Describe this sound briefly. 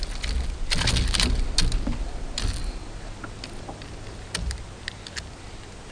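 Light clicks and small metallic rattles of hands working at a freshly caught small spotted bass and its lure, as the fish is unhooked.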